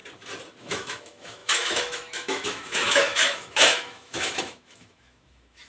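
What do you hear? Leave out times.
Stainless steel plates and bowls clinking and scraping together as they are handled and set down, with crinkling plastic wrapping. The sound comes in several bouts with quieter pauses between them.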